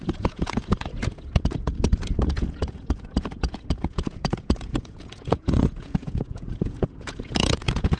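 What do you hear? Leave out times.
Long pry bar and hammer knocking and prying rotted marine plywood out of a fiberglass boat transom: a steady run of many knocks and scrapes as the wood is broken loose and delaminated from the fiberglass skin.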